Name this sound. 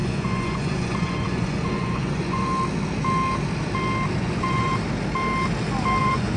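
reversing alarm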